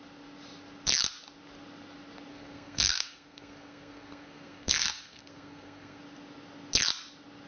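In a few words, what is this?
tape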